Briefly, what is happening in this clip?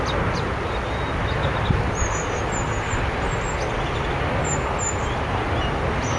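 Small birds chirping in short high calls over a steady rushing background noise.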